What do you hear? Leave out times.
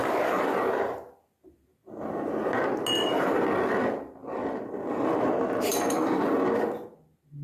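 Glass jars, bottles, ceramic bowls and a small metal pot being set down and slid about on a wooden countertop one after another, clinking, knocking and scraping.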